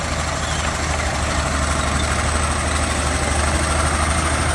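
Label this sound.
bulldozer engine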